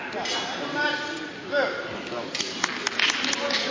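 Steel rapier and dagger blades clinking in a fencing exchange: a quick run of sharp metallic clinks starting about two and a half seconds in, after a short stretch of voices.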